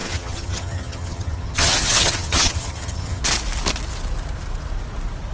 Foley, Village, Hitting a Bushes 02
Bush, Day, Dry, Hit, Hitting, Leaves, Natural, Nature, Summer, Trees, Wind